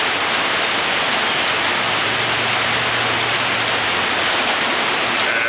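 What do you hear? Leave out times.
Steady rain falling, an even hiss.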